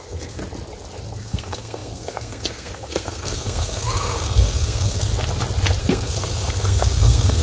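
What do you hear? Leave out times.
Broth simmering and bubbling in a steel wok as vegetables are dropped in, with scattered soft clicks and plops over a low steady rumble.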